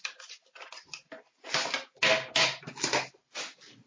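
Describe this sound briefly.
Packaging of an Upper Deck Premier hockey card box being opened by hand: a run of irregular rustles, scrapes and clicks from cardboard and a metal tin.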